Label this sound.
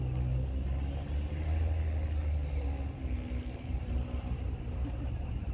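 truck engine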